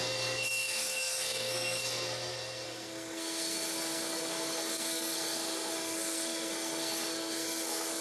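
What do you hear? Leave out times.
Table saw running steadily, making four short cuts through small pieces of plywood.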